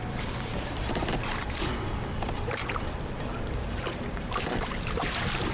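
Wind buffeting the microphone with a steady low rumble, over scattered knocks and a run of splashes as a flounder is brought alongside a kayak and scooped into a landing net. The splashing is heaviest about four and a half seconds in.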